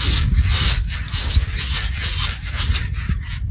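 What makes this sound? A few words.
spray can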